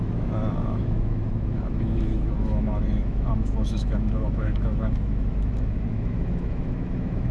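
Steady road and engine rumble inside the cabin of a moving Toyota Hilux Revo pickup, with quiet voices at times.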